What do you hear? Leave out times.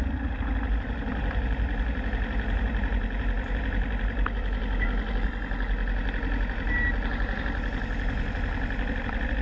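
Suzuki Inazuma GW250's 248 cc parallel-twin engine running as the motorcycle rides slowly through street traffic.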